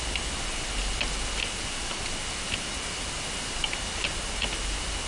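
About seven short, faint clicks at uneven intervals, over a steady thin high-pitched whine and a low hum.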